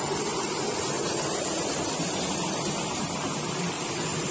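Water rushing and splashing steadily as a shallow stream spills over rock ledges into potholes in the streambed.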